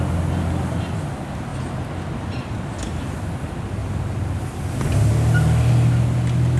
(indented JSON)
{
  "title": "Park Ave, Baltimore, MD, USA - Leaf blower and traffic",
  "date": "2016-09-17 13:00:00",
  "description": "A recording of someone using a leaf blower nearby as well as the sounds of local traffic. Recorded using the onboard H4n condensor microphones.",
  "latitude": "39.31",
  "longitude": "-76.63",
  "altitude": "46",
  "timezone": "America/New_York"
}